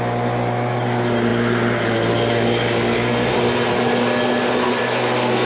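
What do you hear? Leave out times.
Stihl handheld two-stroke leaf blower running steadily at high throttle.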